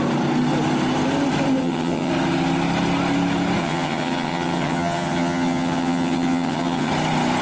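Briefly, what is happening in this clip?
Engines of big-tyred mud bog trucks running steadily as they crawl through a water-filled mud pit.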